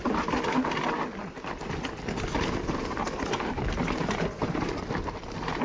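Vitus Sommet mountain bike riding down a rough dirt and stone trail: tyres rumbling and crunching over the ground, with the bike clattering and knocking over bumps.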